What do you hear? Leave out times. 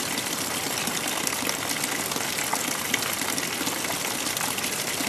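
Steady rush of a mountain river's flowing water, an even unbroken noise with no pauses.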